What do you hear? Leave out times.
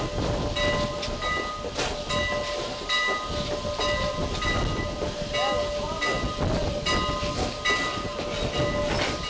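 Strasburg Rail Road train pulling out, its wheels rumbling and clacking over the rail joints.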